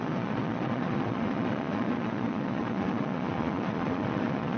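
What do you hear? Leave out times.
Steady drone and rush of a car ferry under way: the ship's engine hum under wind and the wake churning along the hull.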